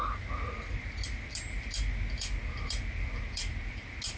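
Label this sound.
airbrush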